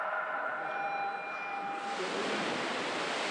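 Swimming race start in an indoor pool: a steady multi-pitched start tone held for about two and a half seconds, then a loud rush of splashing water as the swimmers race down the lanes. The sound cuts off suddenly at the end.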